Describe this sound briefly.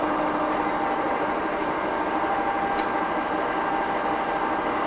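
Cincinnati 2ML horizontal milling machine running, its cutter milling a keyway in a steel idler shaft under a stream of oil coolant.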